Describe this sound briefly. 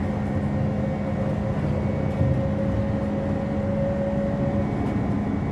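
Inside a MAZ-203T trolleybus under way: a steady electric hum and a level whine from its electric drive over rumbling road and tyre noise.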